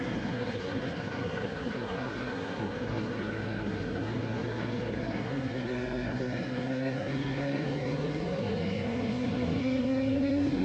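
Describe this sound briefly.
1983 Kawasaki GPZ1100's inline-four engine running as the bike is ridden, with wind rushing past.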